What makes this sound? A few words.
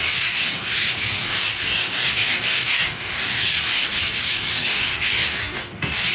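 sanding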